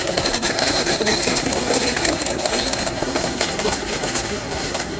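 Busy street ambience: a motor vehicle's engine running, with background voices of passers-by.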